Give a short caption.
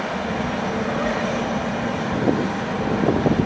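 Diesel engine of heavy earth-moving or lifting machinery running steadily.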